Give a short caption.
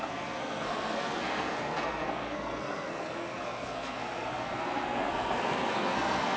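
A motorcade of cars driving past one after another, engine and tyre noise rising and falling as each passes.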